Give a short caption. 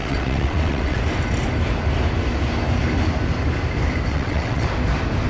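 Freight train of enclosed auto-rack cars rolling past close by: a steady, loud rumble of steel wheels on the rails.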